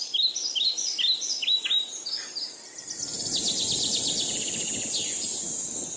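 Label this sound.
bird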